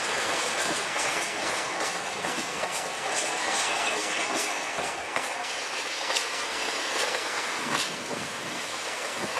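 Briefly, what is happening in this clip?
Passenger coaches of a train rolling past close by: steel wheels clicking over the rail joints amid the steady noise of wheels on track.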